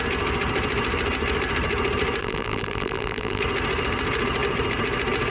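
Stomacher 80 paddle blender running, its paddles beating steadily against a sealed sterile bag of raw meat and Ringer's solution in a rapid, even rhythm, homogenising the sample to wash bacteria into the liquid.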